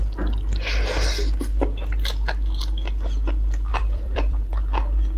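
Close-miked chewing of a mouthful of stir-fried instant noodles, with many short, irregular mouth clicks.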